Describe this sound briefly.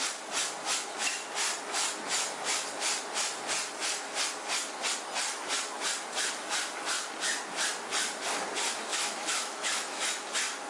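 A brush scrubbing a stained shirt on a person's chest.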